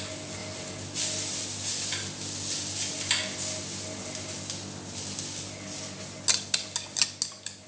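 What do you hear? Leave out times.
Sliced onion and bell pepper sizzling in a small frying pan over a gas flame while being stirred.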